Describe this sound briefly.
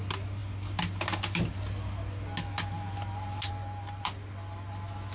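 Keys of a Dell Latitude E7440 laptop keyboard being pressed one at a time in scattered clicks.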